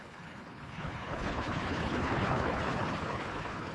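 Surf breaking on a sandy beach: a wash of waves that swells about a second in and eases slightly toward the end.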